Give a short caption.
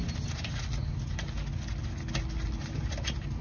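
Scattered light clicks and small metallic ticks as a gloved hand spins a loosened 17 mm caliper bolt out by hand on a front brake caliper, over a steady low background rumble.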